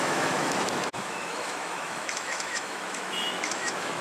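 Steady outdoor background noise, an even rushing hiss, with a brief dropout about a second in and a few faint short chirps and light ticks in the second half.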